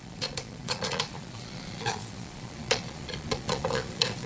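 Small metal engine parts clicking and clinking as a carburetor, its linkage rod and spring are worked into place on a Briggs & Stratton 8 hp OHV engine. The clicks are irregular and come more often in the second half, over a steady low hum.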